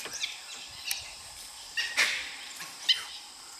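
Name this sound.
dhole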